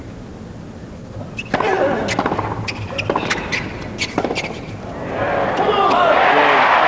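Tennis rally: a quick series of sharp racket-on-ball strikes and bounces between about one and a half and four and a half seconds in. Then crowd applause and cheering swells up and ends loud.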